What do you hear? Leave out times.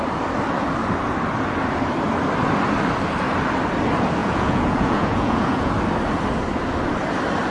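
Steady road traffic noise, cars passing with gentle swells in loudness.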